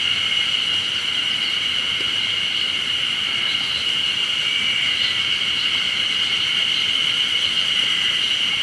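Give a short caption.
Dense chorus of insects singing together, a steady high-pitched drone that never breaks, over a faint low hiss.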